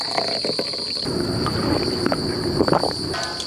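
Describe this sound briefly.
Crickets chirring steadily on one high pitch throughout.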